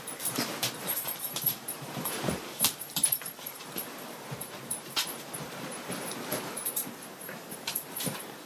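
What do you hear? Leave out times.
Two Siberian husky puppies play-fighting, scuffling and rustling against soft bedding, with occasional small whimpers.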